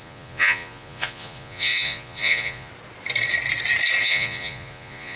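Light metal-on-metal clinks and scraping as a ceiling fan's stator assembly and shaft are handled: two short clicks, then three spells of scraping.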